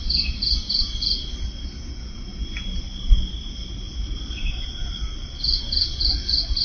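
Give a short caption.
Crickets chirping at night.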